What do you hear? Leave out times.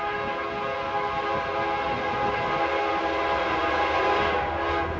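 Norfolk Southern GE C40-9W locomotive's multi-chime air horn blowing three long blasts for a grade crossing.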